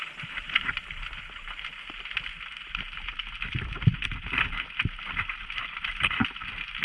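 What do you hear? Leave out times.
Underwater sound through a dive camera's housing.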